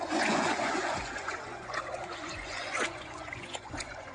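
Someone plunging into a shallow river: a splash of water about half a second in, then running river water with small splashes as he swims.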